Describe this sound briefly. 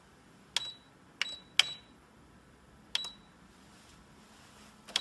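Canon imageRunner Advance copier's control panel beeping at each key press as numbers are entered: about eight short, high beeps, each with a click, at uneven intervals.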